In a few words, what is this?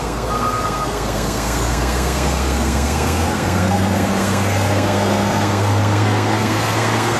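wheel loader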